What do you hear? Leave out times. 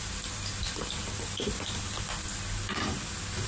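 Chopped onion frying in oil in a nonstick pan.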